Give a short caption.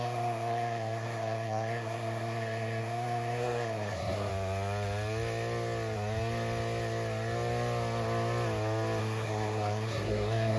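Small petrol engine of a handheld brush cutter with a tilling head running hard and continuously. Its pitch wavers, dipping and recovering several times as the head bites into the grass.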